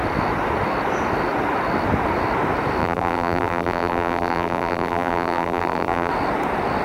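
A steady, even roar of trains running through a rail yard, with a faint high-pitched beep repeating about twice a second.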